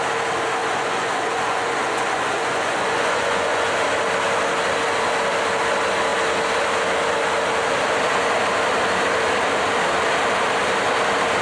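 KC-135 Stratotanker flight-deck noise in cruise: a steady rush of air and engine noise with a constant hum.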